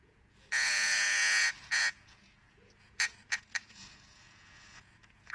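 Vintage Czech 'Vibro' mains-powered electric massager buzzing loudly for about a second, then briefly again. A few sharp clicks follow.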